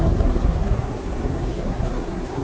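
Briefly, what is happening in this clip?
Steady rain with thunder.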